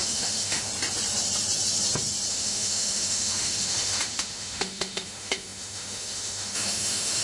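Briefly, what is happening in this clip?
A large aluminium vessel spinning on a lathe while a hand-held cutting tool shaves metal from its inside: a steady hiss over the low hum of the lathe, with a few short clicks.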